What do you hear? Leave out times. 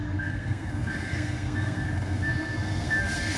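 Amtrak passenger train passing, led by two Siemens Charger diesel-electric locomotives.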